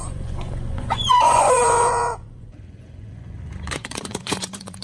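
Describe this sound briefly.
A car tyre rolling slowly over objects and crushing them, over a low steady hum.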